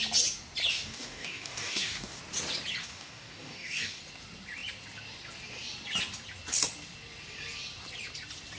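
Birds chirping in short, scattered high calls, the loudest about three quarters of the way through.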